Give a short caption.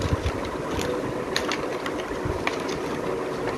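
Pages of a cardboard board book being turned and handled, giving small scattered clicks and taps over a steady background hum.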